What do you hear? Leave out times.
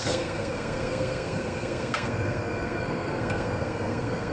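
Spatula scraping and turning food in a wok during a stir-fry of squid and celery, with scattered sharp clinks of the spatula against the pan.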